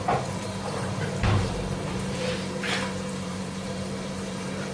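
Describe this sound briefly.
Chopped onions frying in oil in a covered aluminium pot, a muffled steady sizzle under the lid, with a steady low hum and a few sharp knocks.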